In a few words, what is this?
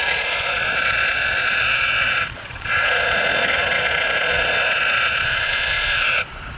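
fishing reel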